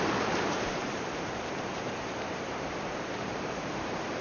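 Ocean surf washing onto the beach, a steady rush of breaking waves that drops slightly in level about a second in.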